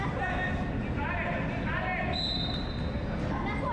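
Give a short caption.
Shouts and calls from players and onlookers in a large indoor sports hall.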